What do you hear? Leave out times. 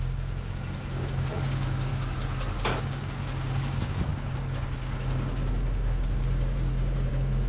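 International Scout V8 idling hot, a steady even running sound with its oil pressure sagging as it warms.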